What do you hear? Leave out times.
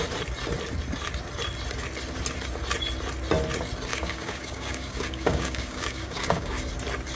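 Wooden spoon stirring and scraping around a stainless steel pot, with irregular light clicks against the metal, over a faint sizzle of butter and brown sugar melting into a syrup.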